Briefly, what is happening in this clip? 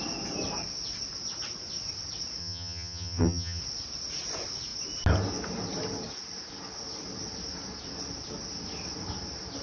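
Insects chirring in a steady, high-pitched drone, with a few scattered knocks from things being handled.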